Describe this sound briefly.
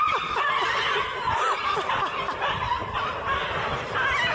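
Several people laughing and giggling together, a dense, continuous run of laughter.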